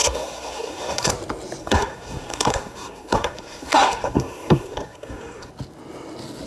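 Knife cutting through dense, hard raw acorn squash in a series of sharp chops, about one every two-thirds of a second, with a couple of lighter cuts near the end.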